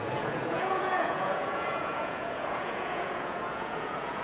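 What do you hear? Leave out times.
Many voices chattering at once, echoing in a large indoor track hall, with no single speaker standing out.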